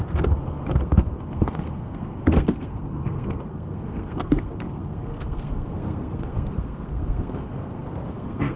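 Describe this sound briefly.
Water lapping against a plastic kayak hull, with wind on the microphone and scattered sharp knocks and clunks as gear, including a plastic container, is handled in the kayak.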